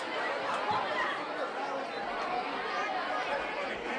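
Crowd of high-school students chattering, many voices talking over one another at once.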